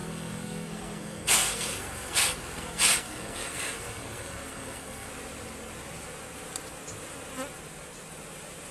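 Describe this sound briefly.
A mass of Asian honey bees (Apis cerana) buzzing steadily around an opened hive box full of comb.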